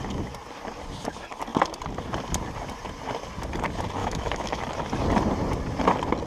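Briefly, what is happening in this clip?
Trek Slash 8 full-suspension mountain bike riding down a rocky trail: a steady rush of wind on the camera microphone over tyres rolling on loose stone, with frequent sharp knocks and rattles from the bike over the rocks.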